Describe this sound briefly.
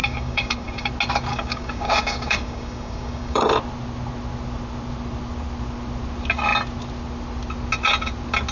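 Irregular metallic clinks and clanks of hand tools and loose bolts being handled and set down during engine work, a few of them louder knocks, over a steady low hum.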